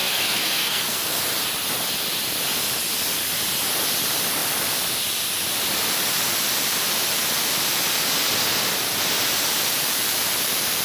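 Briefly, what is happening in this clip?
Dry ice blasting gun firing a continuous loud hiss of compressed air and dry ice pellets, blasting limescale off steel machine parts.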